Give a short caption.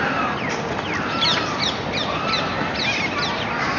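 Many birds calling and chirping.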